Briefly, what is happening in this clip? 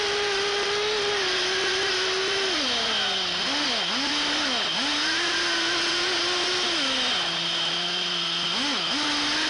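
Small two-stroke nitro glow engine (SH PT21-P3, 3.48 cc) of a 1/8 scale RC buggy running at high revs with a steady high-pitched note.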